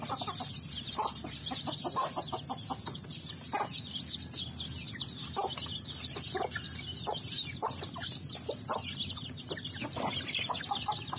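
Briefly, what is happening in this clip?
Domestic chickens: a flock of chicks peeping constantly with short, quick calls, while a hen clucks softly among them in short, spaced clucks.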